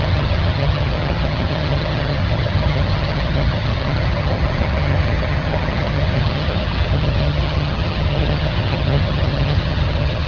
Rheinufer, Riehl, Köln - dredge at work
Köln, Rheinufer, river Rhine, dredge at work
(Sony PCM D50, OKM2)